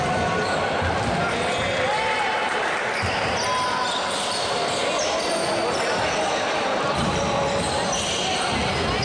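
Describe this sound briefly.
Gymnasium hubbub: many people talking at once, echoing in the hall, with a basketball bouncing on the wooden court now and then.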